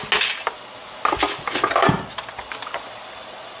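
Hard white plastic accordion-hose parts of a Sink Magic dishwashing gadget clicking and clattering as they are handled and knocked on a stone countertop: a couple of sharp clicks at the start, then a cluster of clatter between about one and two seconds in.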